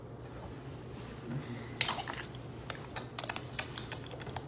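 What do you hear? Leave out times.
Thin plastic water bottle being handled and drunk from.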